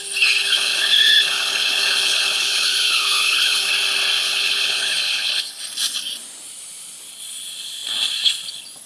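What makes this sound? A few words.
dental drill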